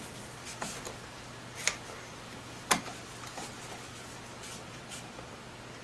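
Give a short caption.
Light clicks and taps of a hand screwdriver and its screws as they are turned in by hand on an Echo CS-330T chainsaw's muffler.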